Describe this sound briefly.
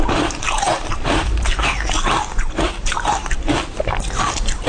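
Close-miked eating sounds: biting and chewing a matcha-powder-dusted dessert, a dense, irregular run of sharp mouth clicks and chews.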